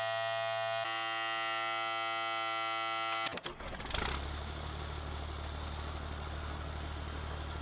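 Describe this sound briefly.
M35A2 deuce-and-a-half truck starting.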